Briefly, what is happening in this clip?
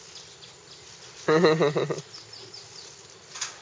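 Insects faintly in the background.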